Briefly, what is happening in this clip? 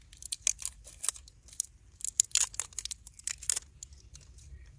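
Irregular plastic clicks, taps and crackles from AA batteries being pressed into a plastic RC transmitter's battery compartment and the cover handled, with grass rustling against the hands. A brief low rumble comes late on.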